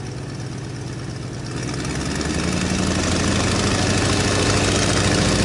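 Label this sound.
airplane engine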